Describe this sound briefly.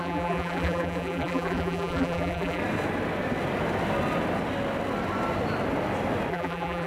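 Steady rumbling background noise with faint murmur of voices; no drum strokes are heard.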